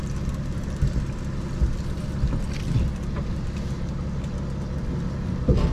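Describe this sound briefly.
Boat's outboard motor running steadily at trolling speed, with a few short knocks and clunks on the boat.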